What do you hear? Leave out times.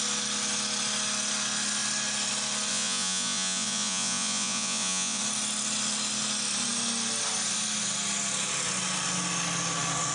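Hokusan CL-3 woodworking lathe running and cutting a spinning wooden blank into a shoehorn: a steady motor hum under the hiss of the blade shaving the wood. Late on, the hum slides down in pitch.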